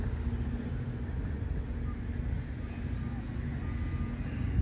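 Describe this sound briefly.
A steady low engine rumble throughout.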